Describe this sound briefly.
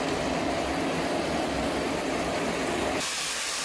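Pan of chana dal sizzling and hissing as it is sautéed in spiced oil on a gas stove.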